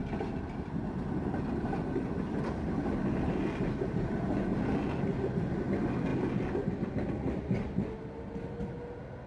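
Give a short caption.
Tatra KT8D5 articulated tram passing close by across the junction's tracks, its wheels rumbling and clacking over the rail crossings.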